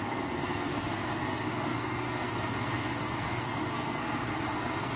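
New Holland FX450 self-propelled forage harvester at work: engine and chopping gear running under steady full load as it chops wholecrop silage and blows it up the spout into a trailer. A loud, even drone with no change in pitch.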